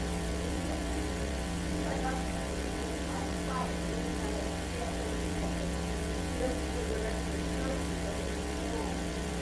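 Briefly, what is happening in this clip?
Steady low electrical mains hum, with faint, scattered, indistinct sounds above it.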